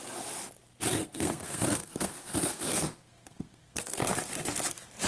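Scissors slitting the packing tape on a cardboard box, and the tape and cardboard flaps being torn open: three stretches of scraping and tearing with short pauses between them.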